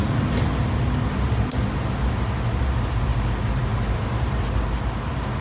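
Steady low rumble of background noise, with one sharp click about one and a half seconds in as wires in the car door's wiring harness are handled.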